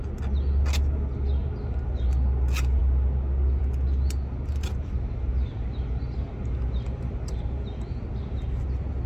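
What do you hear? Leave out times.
Old chair upholstery being stripped away: scattered sharp snips, clicks and tearing as fabric and stuffing are cut and pulled from the frame, over a low steady rumble. Small birds chirp repeatedly in the background.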